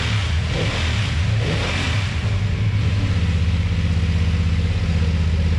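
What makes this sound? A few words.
motorcycle engine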